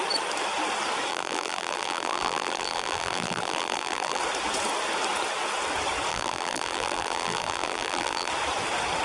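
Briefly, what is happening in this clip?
Shallow river flowing over rocks: a steady rush of running water.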